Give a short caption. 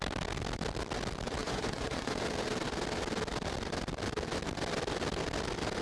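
Heavy rain and wind lashing a falcon nest box and its microphone.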